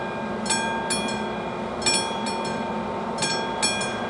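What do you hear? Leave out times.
Electromechanical bell of an AŽD 71 level-crossing warning signal ringing, struck at a steady even pace with each stroke ringing on: the crossing's warning is active for an approaching train.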